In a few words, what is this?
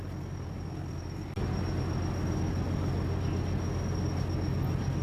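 ship engine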